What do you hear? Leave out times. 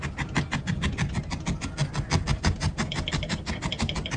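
Barbed felting needle stabbing repeatedly into wool to build up a needle-felted dog head.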